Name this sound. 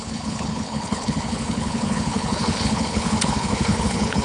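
motorcycle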